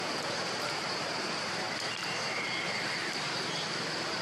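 Steady outdoor background with a constant high-pitched insect hum, and a few sharp clicks, two of them close together about two seconds in.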